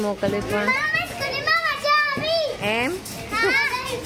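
Young children's high-pitched voices calling out and shouting in play, several calls rising in pitch.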